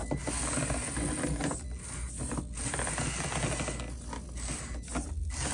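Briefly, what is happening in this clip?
Basher Rocksta mini rock crawler's electric motor and gears whirring as it climbs rock in four-wheel steer. The whir comes in stretches broken by short pauses as the throttle is let off and applied again.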